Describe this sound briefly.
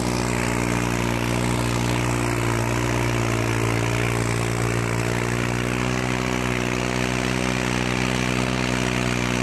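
New Holland 3630 tractor's three-cylinder diesel engine running hard and steady under heavy load as it drags a disc harrow through soil, its pitch holding almost constant with only slight wavers.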